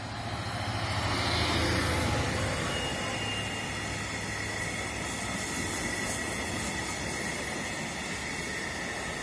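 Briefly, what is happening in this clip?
Freight train of covered hopper wagons approaching and passing at speed close by.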